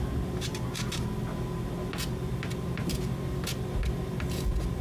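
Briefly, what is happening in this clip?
Soft pastel stick scratching and tapping on paper in many short strokes as colour is laid into a small sketch.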